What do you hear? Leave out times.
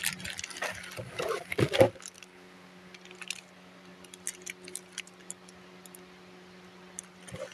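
Rustling and crinkling of cardboard and plastic packaging as a boxed, plastic-wrapped brake master cylinder is handled.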